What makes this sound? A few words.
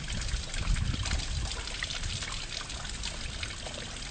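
trickling water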